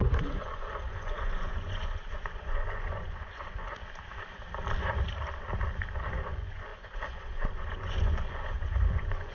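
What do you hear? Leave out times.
Sea kayak being paddled: paddle blades dipping and splashing, with water dripping and trickling around the hull.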